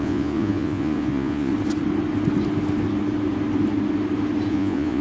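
Steady mechanical hum with one strong low tone and a noisy rush above it, unchanging throughout.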